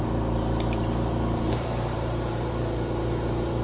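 A running kitchen appliance or fan hums steadily, a mix of several constant low tones. Right at the end, a plastic cheese bag starts to crinkle.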